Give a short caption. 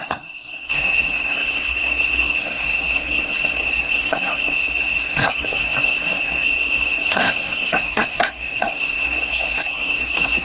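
A heavy cleaver chopping garlic, chilies and herbs on a round wooden chopping block: sharp knocks.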